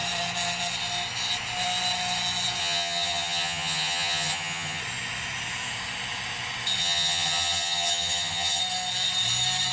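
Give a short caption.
Dremel rotary tool running at a steady high whine, grinding the small nubs off a toy car's wheel so it will fit.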